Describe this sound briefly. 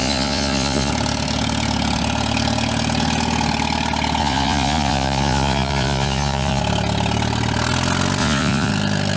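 International 354 tractor's four-cylinder gas engine running as the tractor drives off.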